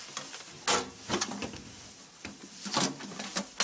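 Blue sheet-steel parts box being handled: a series of sharp metal clunks and knocks as the closed box is shifted and lifted off the table, the loudest about a second in.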